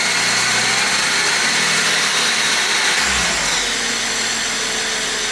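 BMW E93 330i straight-six engine idling in park, heard from inside the cabin: a steady hiss with a whine over it, easing slightly in loudness about three and a half seconds in. The owner counts it among engine noises he finds strange.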